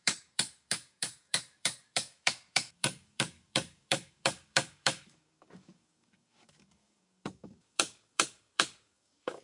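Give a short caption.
Wood being cut with a hand saw: first a long, fast, steady run of strokes.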